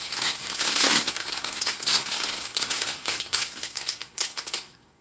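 Clear plastic bag holding model-kit sprues being crinkled and pulled open by hand: a dense crackling of many small clicks that stops about four and a half seconds in.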